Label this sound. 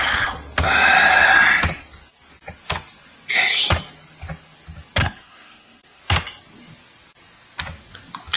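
keyboard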